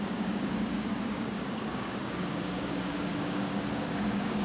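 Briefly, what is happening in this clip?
The diesel engine of a 2015 Caterpillar 420F backhoe loader running steadily, an even, unchanging engine drone.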